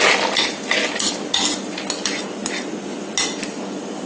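A spatula scraping and tapping finely chopped cabbage out of a glass bowl into a plastic mixing bowl: a string of short taps and scrapes, with a louder knock near the end.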